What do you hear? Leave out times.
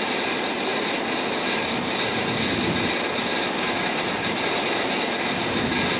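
Steady roar of a ship's machinery and ventilation below decks, with a few faint steady high tones.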